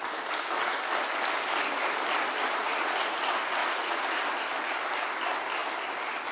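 A church congregation applauding: a steady round of clapping from many people in the pews.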